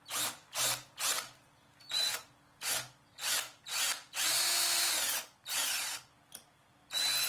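Cordless drill boring out an existing hole in a metal pipe, enlarging it ahead of tapping. The trigger is pulsed in about seven short bursts, then held for two longer runs of about a second each, the motor winding up and down with each pull.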